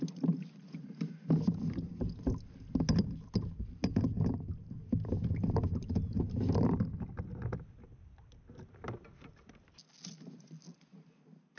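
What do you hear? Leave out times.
Scattered knocks and clicks of a landing net and gear against a plastic kayak.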